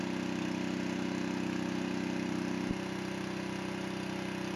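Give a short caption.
A small engine running steadily at a constant speed.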